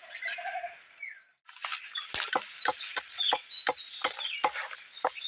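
Sickle blade chopping and splitting green bamboo against a log: a run of sharp strikes, about three a second, starting about one and a half seconds in.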